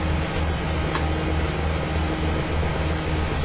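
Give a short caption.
Steady low throbbing hum with hiss: background noise on a Skype call's audio line, with a couple of faint clicks.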